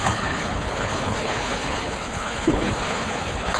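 Candlepin bowling alley din: a steady rumble of balls rolling down the wooden lanes, with a thud about two and a half seconds in and a sharp knock near the end.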